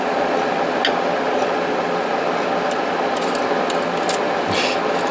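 A few small clicks and a brief scrape from handling a cordless phone handset's plastic parts and a screwdriver, over a steady background hiss; the loudest is one sharp click a little under a second in.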